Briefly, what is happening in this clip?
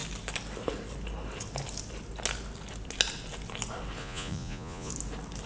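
Close-miked chewing and biting of luchi (deep-fried puffed bread) soaked in spicy aloo dum potato curry.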